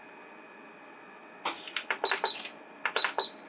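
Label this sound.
diffuser button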